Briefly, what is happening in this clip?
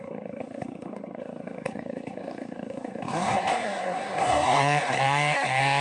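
Stihl chainsaw running as it cuts a merbau log.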